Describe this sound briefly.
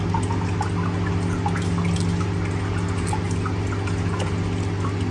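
A steady low hum with many faint, irregular small ticks and drips over it.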